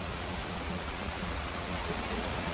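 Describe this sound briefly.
A small mountain stream cascading over rocks: a steady rush and splash of water.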